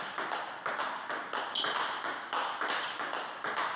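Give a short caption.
Table tennis rally in a blocking drill.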